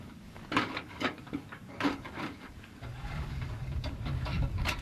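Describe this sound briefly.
Thin titanium sheet-metal panels of a folding backpacking stove clicking, clinking and rattling as the stove is unfolded and assembled by gloved hands, in many short irregular bursts.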